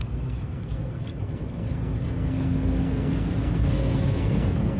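Low road-traffic rumble. About halfway through, a passing motor vehicle's engine hum comes in and grows louder.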